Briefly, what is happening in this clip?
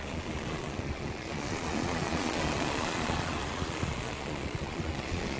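Small river waves washing up over a sandy bank and drawing back, a steady wash that rises and falls slowly as each wave comes in, with wind rumbling on the microphone.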